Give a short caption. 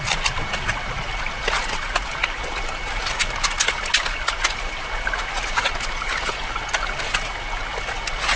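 Dry branches and twigs cracking and snapping as a brush pile is pulled apart by hand: scattered sharp snaps.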